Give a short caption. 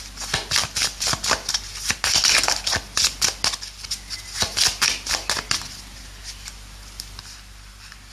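A deck of cards being shuffled by hand.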